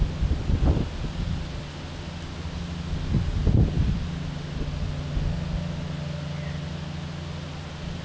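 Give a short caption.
A motor running steadily with a low, even hum.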